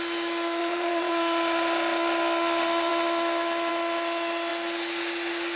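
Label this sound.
router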